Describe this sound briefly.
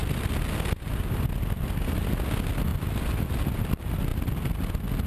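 Honda CB500X motorcycle cruising steadily at road speed: a loud, even rush of wind over the on-bike camera's microphone, mixed with engine and tyre noise.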